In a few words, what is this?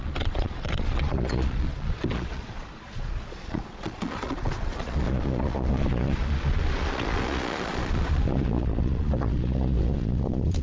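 wind noise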